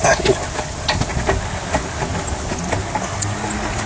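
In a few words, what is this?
metal tool parts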